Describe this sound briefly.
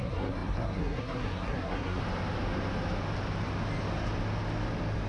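Tata tipper truck's diesel engine running while driving, heard from inside the cab: a loud, steady low drone whose pitch shifts a little as engine speed changes.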